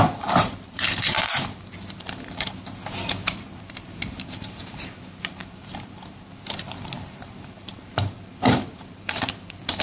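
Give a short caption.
Plastic Lego and Mega Bloks bricks clicking and rattling as the toy truck model is handled and its parts fitted together: scattered sharp clicks.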